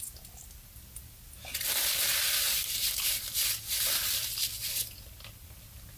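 Brown paper napkin rustling and crinkling as it is rubbed over the mouth and hands, starting about one and a half seconds in and lasting about three seconds.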